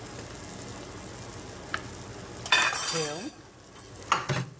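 Scrambled egg and cheese sizzling steadily in a frying pan. About three seconds in there is a brief falling tone, and near the end a couple of sharp knocks.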